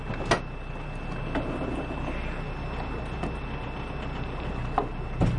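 Steady low rumble of a moving vehicle, with a few light clicks and a short thump about five and a half seconds in.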